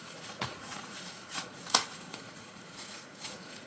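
Plastic shrink-wrap on a vinyl LP jacket rustling and crackling as it is slowly peeled off by hand, with sharper crackles about half a second and two seconds in.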